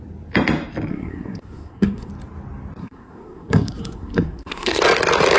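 A few sharp clicks and knocks of kitchen prep, a knife against clam shells and a ceramic plate and hands handling a bamboo slat mat, then, the loudest part, about a second and a half of rushing, bubbling water as clams sit in a pan on the heat.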